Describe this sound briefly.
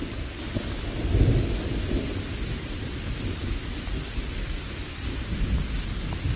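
Thunderstorm: steady rain with low, rolling thunder that swells several times.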